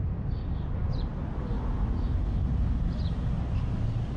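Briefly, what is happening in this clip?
Downtown street traffic.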